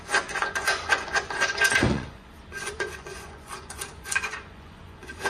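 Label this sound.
ratchet wrench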